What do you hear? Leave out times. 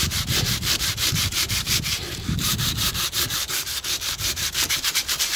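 600-grit sandpaper rubbed by hand over a cured epoxy patch on a fiberglass boat deck, in quick, even back-and-forth strokes.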